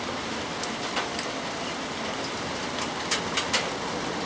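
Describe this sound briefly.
Steady rain falling, with large drops landing nearby in sharp, irregular taps.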